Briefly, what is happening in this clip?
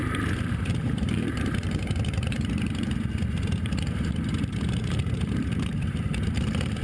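Several motorcycle engines running at low speed, a loud, steady low rumble.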